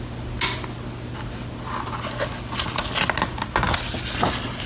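A picture-book page being turned by hand: faint paper rustling with a few light clicks, after a single soft tap about half a second in.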